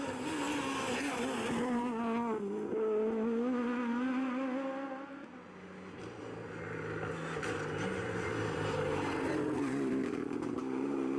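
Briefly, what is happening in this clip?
Rally cars at full attack on a tarmac stage, led by a Peugeot 306 Maxi kit car. The engines rev hard and drop back again and again through gear changes and braking for bends.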